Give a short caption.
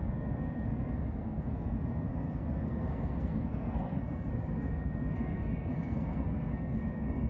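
Shinkansen Hikari bullet train running at speed, heard from inside the passenger car: a steady low rumble and rush with a faint steady high tone above it.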